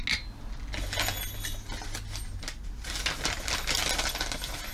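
Packaging being rummaged through by hand: crinkling and rustling in two stretches, with a sharp click about a third of a second in.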